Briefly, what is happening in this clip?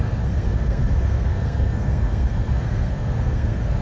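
Steady low rumble of a car driving slowly, heard from inside the cabin: engine and tyre noise on a snow-covered road.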